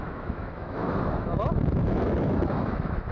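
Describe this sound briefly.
Loud wind buffeting the microphone of a tandem paraglider in flight.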